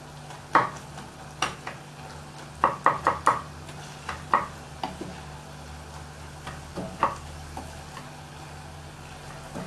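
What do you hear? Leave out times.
Meat and chopped tomatoes sizzling as they fry in a saucepan, stirred with a wooden spoon that knocks against the pan again and again, sometimes in quick runs of taps.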